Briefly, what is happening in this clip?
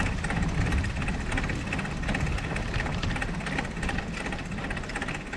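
Wind from a snowstorm rushing and buffeting over the microphone while riding through the snow, a steady noise with a heavy low rumble that swells and eases.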